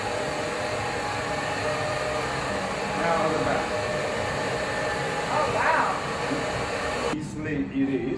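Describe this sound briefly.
Hair dryer blowing steadily.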